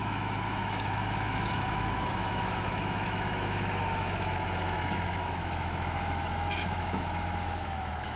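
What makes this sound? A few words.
tractor engine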